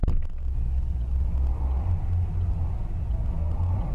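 Steady low rumble of a car driving, as picked up by a dashcam, with one loud sharp thump about a quarter second in.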